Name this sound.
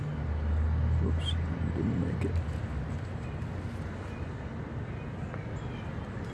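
ambient noise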